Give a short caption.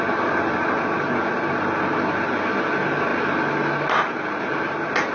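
Steady mechanical hum and hiss of room machinery.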